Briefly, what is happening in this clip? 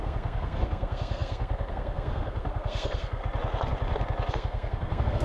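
Yamaha MT-15 motorcycle engine running steadily, kept idling while the bike is worked through mud.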